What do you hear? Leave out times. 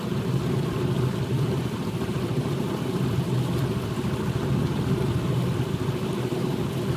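Small boat's engine running steadily at an even pitch as the boat moves across open water.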